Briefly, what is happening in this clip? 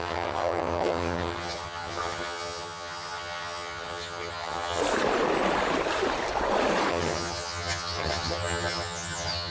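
Shallow river water rushing over a riffle.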